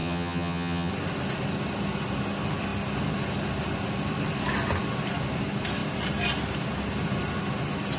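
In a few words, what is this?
potato ricer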